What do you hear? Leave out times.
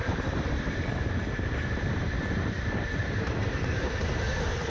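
Onboard sound of a go-kart lapping a track: a steady motor whine that drifts up and down in pitch with speed, over a heavy rumble of chassis, tyres and wind.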